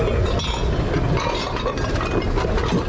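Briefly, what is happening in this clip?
Ceramic plates and glassware clinking and knocking against one another as they are picked up and shifted in a heap of dishes, with many short chinks throughout.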